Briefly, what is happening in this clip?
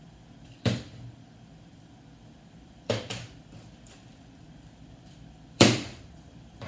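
Plastic water bottle flipped and landing on a ping-pong table.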